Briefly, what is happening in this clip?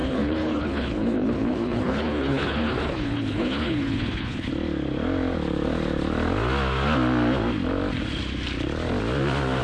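Motocross dirt bike engine heard on board while riding, its revs rising and falling again and again as the throttle is worked through the corners and straights.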